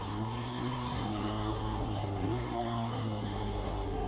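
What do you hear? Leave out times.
Dirt bike engine running hard while ridden, its revs rising and falling over and over as the throttle is worked.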